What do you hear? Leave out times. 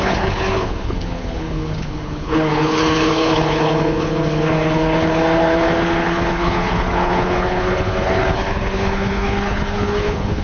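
Spec Miata's four-cylinder engine heard from inside the cabin at race pace.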